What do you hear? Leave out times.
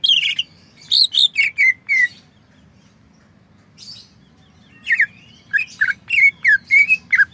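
Caged male cucak ijo (green leafbird) singing in loud bursts of quick, sharp, down-slurred whistled notes, broken by short pauses.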